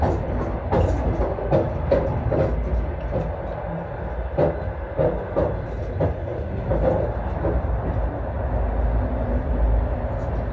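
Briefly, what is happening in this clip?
Trans-Siberian passenger train running, heard from inside the carriage: a steady low rumble of the wheels on the rails with irregular clacks and knocks.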